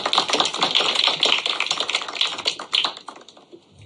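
Small audience applauding: dense, irregular hand claps that thin out and stop a little after three seconds in.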